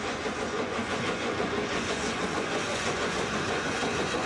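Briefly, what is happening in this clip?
BR Standard Class 8P Pacific 71000 Duke of Gloucester, a three-cylinder steam locomotive, working hard as it gets its train under way: steam exhaust beats over the rumble of the train, growing steadily louder.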